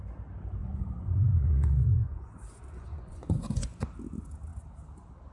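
Low steady rumble of road traffic that swells for about a second near one and a half seconds in, then a quick cluster of sharp knocks and rustles about three and a half seconds in.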